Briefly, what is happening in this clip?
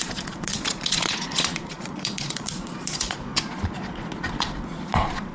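Thin plastic wrapping being pulled off a new smartphone, crinkling and crackling in bursts.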